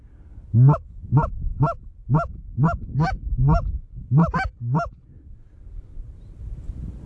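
Goose honking: a run of about nine short, loud honks, each rising in pitch, spaced about half a second apart, stopping about four and a half seconds in.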